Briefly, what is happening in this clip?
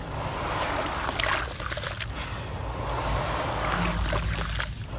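Hands crumbling and squeezing gritty cement and sand in a plastic tub with water.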